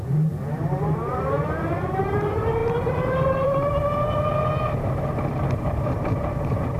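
Vectrix VX-1 electric maxi-scooter pulling away from a standstill: the straight-cut reduction gear whines, rising steadily in pitch for about five seconds as it accelerates, then holding a steady pitch, over a low steady rumble.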